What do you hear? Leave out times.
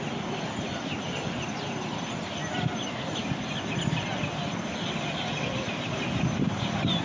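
Wetland evening ambience: many birds calling and chirping.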